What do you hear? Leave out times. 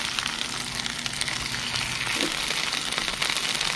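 Kimchi pancake batter sizzling as it fries in oil in a pan.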